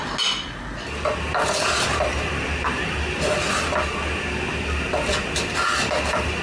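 Wooden spatula scraping and knocking against a kadhai as dry-roasted potatoes are stirred and scooped out, in scattered short knocks and scrapes. A faint steady hum begins about half a second in.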